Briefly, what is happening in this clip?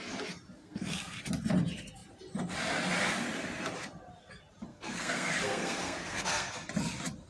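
Sandpaper rubbed by hand over a puttied, painted van door panel in long back-and-forth strokes.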